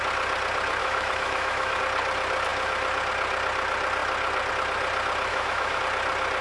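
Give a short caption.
ZIL 'Bychok' truck's diesel engine idling steadily, running to supply compressed air from its air system.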